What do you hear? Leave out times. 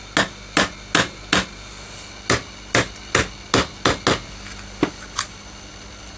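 Small hammer tapping the hinge pin into a petrol lighter's metal case.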